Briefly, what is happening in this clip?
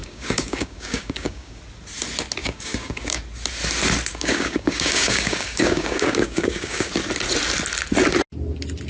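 Slime squeezed and pressed by hand, crackling and crinkling. First a crunchy clear slime gives a run of loud squeezes.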